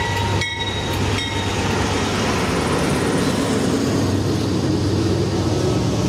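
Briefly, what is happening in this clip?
Diesel freight train running with a steady low engine rumble.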